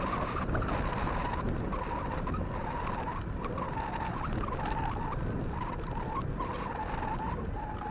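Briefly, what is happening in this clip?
Wind rushing over an action-camera microphone on a moving bicycle, with the hum of wide 700x45c tyres on pavement. A wavering whine drifts lower and the noise eases as the bike slows.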